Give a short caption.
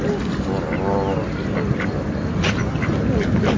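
Waterfowl calling on a pond: Canada geese and ducks give honks and quacks.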